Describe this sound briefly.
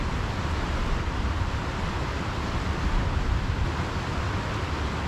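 River rapids rushing steadily over rocks, a constant even hiss of white water.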